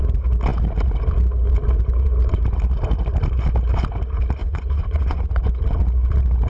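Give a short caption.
Mountain bike ridden fast down rocky dirt singletrack, heard through a GoPro: a steady low rumble with frequent knocks and rattles as the bike runs over rocks and ruts.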